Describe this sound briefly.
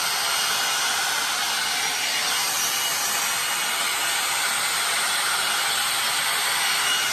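IKOTE hot-air dryer brush running at a steady level, a constant rush of blown air with a faint high whine from its motor.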